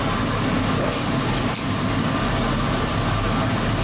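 A steady background machine hum, even and unchanging, with two faint clicks about one and a half seconds in.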